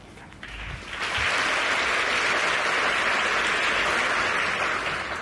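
Theatre audience applauding, swelling in about half a second in and dying away near the end.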